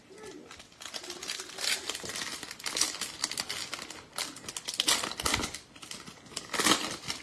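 Foil wrapper of a Topps baseball card pack crinkling and tearing as it is handled and ripped open by hand, in uneven bursts that start about half a second in.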